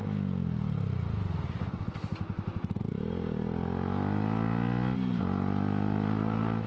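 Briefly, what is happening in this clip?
Yamaha motorcycle engine heard from the rider's helmet: revs fall as the bike slows.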